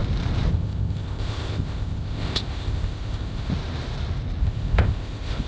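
Heavy rain and hail beating on a car in strong rear-flank downdraft winds of a tornadic supercell: a deep, steady rumble of wind buffeting, with a couple of sharp knocks.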